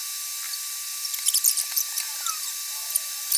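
Scattered small clicks and clinks of hand tools and bike parts being handled, over a steady high hiss and a thin steady whine.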